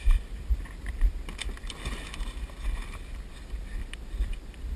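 Wind rumbling on the helmet camera's microphone, with a few knocks and bumps as the pop-bottle kayak is handled at the edge of a wooden dock. The sharpest knock comes just after the start.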